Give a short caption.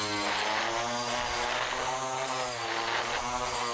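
Cordless 21V electric string trimmer's motor spinning a saw blade through tall grass: a steady whine that sags in pitch a few times as the blade catches the grass.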